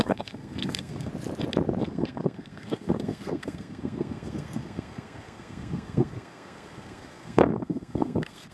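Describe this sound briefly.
Footsteps crunching and rustling through dry leaf litter and twigs, irregular and close, with wind buffeting the microphone.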